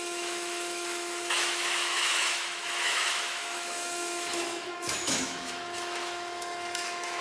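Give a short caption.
Heavy industrial machinery running with a steady hum.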